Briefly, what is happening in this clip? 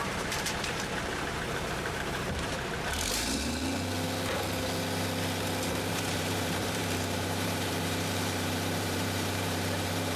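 A 1982 American LaFrance CTC garbage truck's engine runs steadily while its Heil Formula 7000 automated side-loader arm lifts and dumps a cart.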